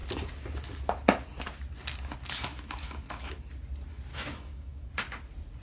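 A scrub sponge working a foamy toilet bowl: irregular wet squishes, splashes and sharp clicks, the sharpest about a second in.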